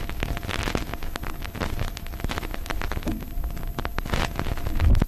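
Vinyl LP surface noise: irregular clicks and pops from the stylus in an unrecorded stretch of groove, over a low rumble. About four and a half seconds in it swells to a low thump and then cuts off suddenly.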